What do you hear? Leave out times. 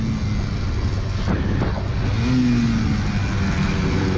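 Dirt bike engine revving hard and easing off again and again, its pitch climbing and falling as the rider accelerates, shifts and brakes around the track.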